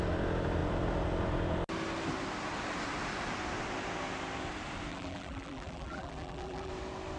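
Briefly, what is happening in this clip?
Motor vehicle engines running in road traffic, loud and steady.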